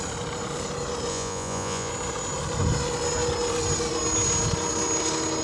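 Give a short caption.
Magnus-effect RC plane's small motor and propeller running steadily in flight: a steady whine that wavers slightly in pitch.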